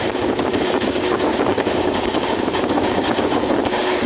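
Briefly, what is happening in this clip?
Kulik Express passenger train running at speed, heard from its open door: a loud, steady rush of wind and wheels rolling on the rails.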